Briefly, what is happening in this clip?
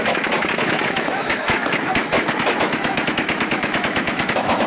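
Celebratory automatic gunfire shot into the air: rapid shots follow one another almost without a break.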